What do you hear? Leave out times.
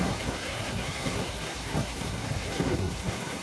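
Coast Guard rescue helicopter hovering close overhead: steady, loud rotor and engine noise.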